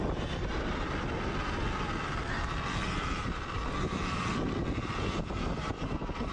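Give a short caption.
Surron Ultra Bee electric dirt bike ridden hard over dirt: a thin electric motor whine that rises and falls with the throttle, under constant wind and road rush on the camera's microphone.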